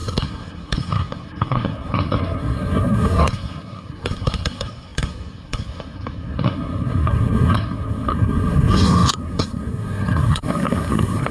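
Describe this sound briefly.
Aerial fireworks display: shells bursting one after another in a rapid, irregular series of sharp bangs and crackles over a low rumble.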